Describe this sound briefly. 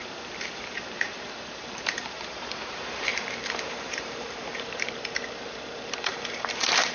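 A cat eating from a metal bowl.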